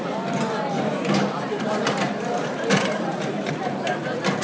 lyon - biennale d'art contemporain, soiree des artistes
Lyon, France